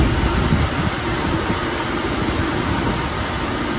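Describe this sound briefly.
Bulgur-grinding mill machinery running: a steady low mechanical noise.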